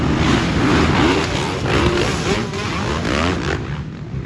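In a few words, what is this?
dirt bike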